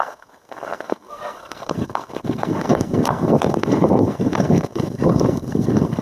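Fireworks going off: a quick, irregular run of sharp cracks and pops starting about one and a half seconds in, with voices in the background.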